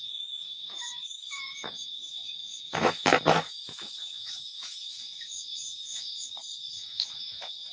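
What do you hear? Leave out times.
A night chorus of crickets and other insects trilling steadily, some of them in even pulses.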